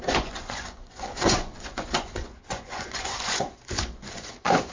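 A cardboard trading-card hobby box being handled and opened, and the stack of wrapped card packs slid out of it: irregular rustling, scraping and light knocks, the loudest about one and a half seconds in and another near the end.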